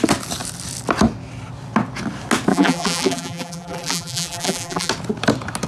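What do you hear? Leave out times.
Clear plastic window packaging of a doll box crinkling and crackling as it is handled and pulled open, with taped plastic tearing loose. There are sharp snaps throughout.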